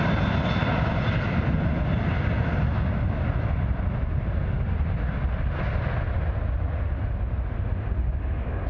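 Jet airliner's engines, a loud steady rumble and hiss, with the higher hiss slowly fading over the seconds.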